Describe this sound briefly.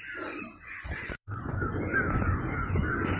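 Steady high-pitched insect buzz, with faint repeated short bird calls.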